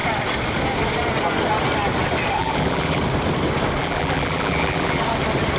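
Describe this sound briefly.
Steady engine running and wind rush from a vehicle keeping pace with a racing bullock cart.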